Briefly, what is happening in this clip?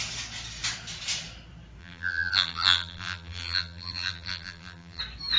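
Dog whining in short, high-pitched squeaks and brief rising-and-falling whimpers, with scattered clicks and a couple of rustling stretches, over a steady low hum.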